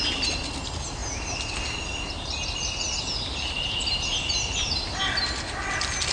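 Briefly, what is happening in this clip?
Several small songbirds singing and calling, with short trills and repeated high notes coming and going, over a steady low rumble.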